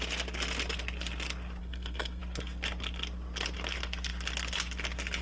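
Clear plastic packaging bag crinkling and rustling as a tool handle is worked out of it, with many small irregular clicks and one sharper click about three quarters of the way through.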